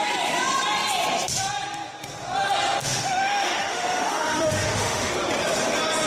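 A body landing on the mats with a dull thud as a competitor is thrown, the heavier landing near the end after a lighter thud about a second in. Voices carry on underneath.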